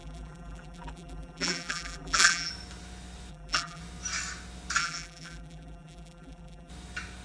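A handful of light, scattered metallic clicks and clinks from the rebuilt Corvette steering gearbox being handled as its turning resistance is rechecked with a spring scale, over a faint steady hum.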